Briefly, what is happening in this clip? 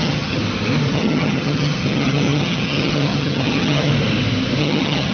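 Engines of a field of open-wheel single-seater race cars running at low revs as they roll into their grid slots, several engine notes overlapping in a steady din.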